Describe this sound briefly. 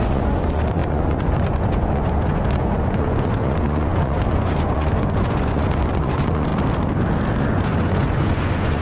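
Drift cars' engines revving hard with wind rushing over the microphone in an open-top Mazda MX-5.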